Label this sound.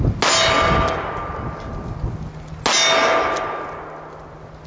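revolver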